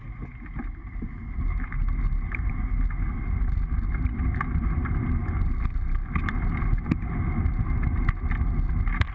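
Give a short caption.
Wind buffeting the microphone of a bicycle-mounted GoPro at speed, mixed with tyre and road rumble.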